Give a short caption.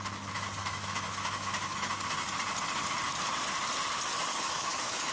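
7-1/4 inch gauge live steam locomotives running.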